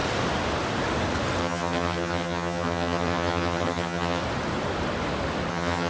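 Small waves breaking and washing onto a sandy beach: a steady, even hiss of surf.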